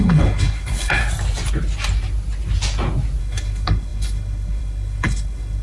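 Light clicks and taps of a spoon spreading soft cheese on a flour tortilla, with a short falling squeak just after the start and a sharper tap about a second in.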